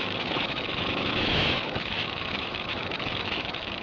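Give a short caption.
Suzuki DR650 single-cylinder engine running under heavy wind rush on the microphone.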